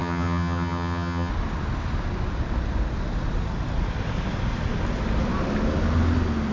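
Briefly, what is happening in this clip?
City street traffic: a steady rumble of car engines and tyres on the road.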